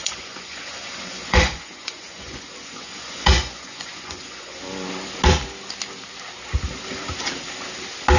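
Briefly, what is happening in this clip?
Axe chopping into a log to hollow it into a wooden trough.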